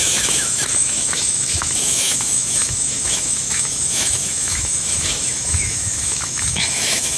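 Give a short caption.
Footsteps walking on a wet dirt track, irregular soft scuffs and steps. A steady high-pitched insect chorus drones behind them.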